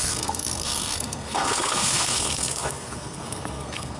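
A hooked peacock bass thrashing at the surface beside the boat: a splash about one and a half seconds in that lasts about a second.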